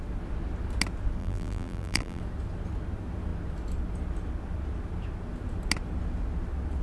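Computer mouse button clicking: single sharp clicks about half a second in, again a second later, and once more near the end, over a steady low hum.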